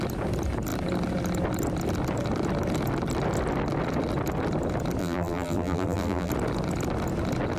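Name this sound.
jeep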